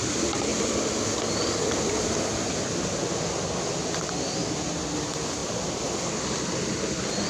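Steady rush of flowing creek water, with a few faint clicks of footsteps on stones and pebbles.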